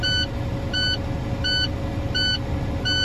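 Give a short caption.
Truck diesel engine held at a fast idle of about 1,200 rpm to build air-brake pressure up to the governor cut-out, with a steady whine over the rumble.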